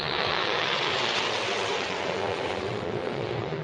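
Jet engines of a nine-aircraft display formation overhead, a loud steady rush that is strongest about a second in and then eases off.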